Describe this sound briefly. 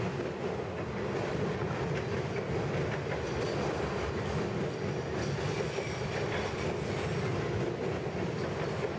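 Freight train tank cars rolling past at close range: a steady, loud rumble of steel wheels on rail with a rhythmic clickety-clack over the rail joints, and a few short wheel squeaks.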